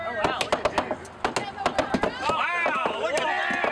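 Several short-handled sledgehammers striking a painted concrete-block wall at once, in quick, irregular blows. Voices talk and laugh over the hammering from about halfway through.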